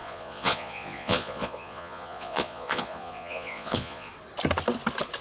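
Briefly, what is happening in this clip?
About a dozen irregular sharp slaps and knocks as freshly caught pond fish are handled and dropped into a plastic fish crate.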